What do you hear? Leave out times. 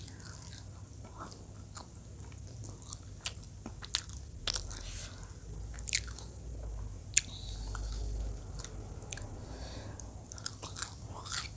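Close-up chewing and biting on balado fried eel and rice eaten by hand, with scattered sharp crunches and clicks.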